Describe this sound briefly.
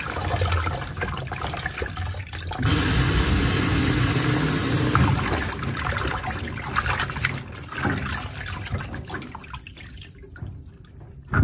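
Drips and small wet handling sounds as butterbur stalks are peeled over a plastic colander.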